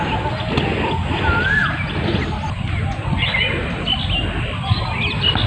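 Birds calling: two whistled notes that rise and fall in the first two seconds, then a cluster of short high chirps from the middle on, over a faint outdoor background hiss.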